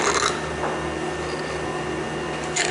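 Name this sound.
water pouring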